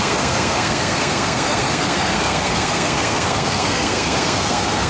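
Steady rush of water from a small waterfall spilling down a rock face into a rocky stream.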